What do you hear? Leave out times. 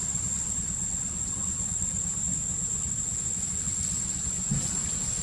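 Insects trilling steadily at one high pitch, over a low constant rumble.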